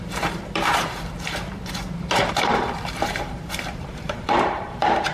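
A metal fork tossing salad leaves inside a clear plastic clamshell container: irregular rustling of leaves and sharp clicks and scrapes as the fork knocks against the plastic.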